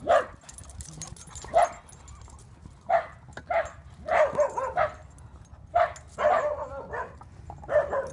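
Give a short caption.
Dogs barking during rough play: short barks in irregular bursts.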